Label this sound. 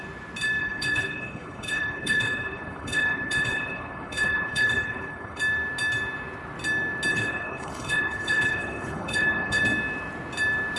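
crossing bell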